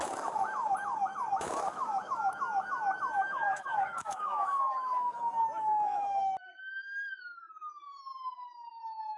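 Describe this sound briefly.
Police car sirens: several overlapping, one in a fast yelp.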